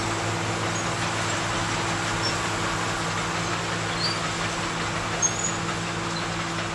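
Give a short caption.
CAT D7G bulldozer's diesel engine running under throttle.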